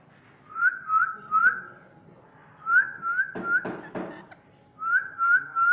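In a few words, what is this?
whistling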